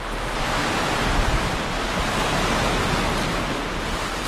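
Sea surf washing on the shore, swelling about half a second in and easing off toward the end, over a low rumble of wind on the microphone.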